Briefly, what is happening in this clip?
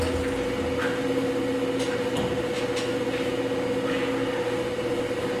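Steady hum of a spinning potter's wheel, with faint wet squelching and small clicks of slip-covered clay under the hands as a vase is thrown.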